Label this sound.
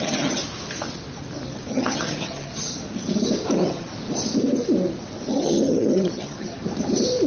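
pigeon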